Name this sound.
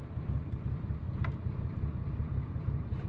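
boat engine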